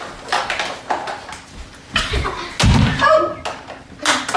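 A child dropping onto a wooden floor: a few scattered knocks and bumps, the loudest a heavy thud about three seconds in, followed by a brief child's vocal sound.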